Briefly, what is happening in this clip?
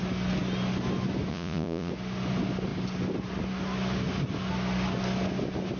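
Banka boat's small engine running steadily underway, a constant drone that holds its pitch, over a steady rushing noise.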